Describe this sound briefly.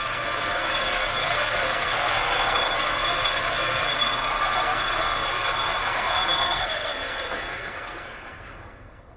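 Metal lathe running under power feed as it turns down a metal shaft, a steady machine hum with several whining tones from its motor and gearing.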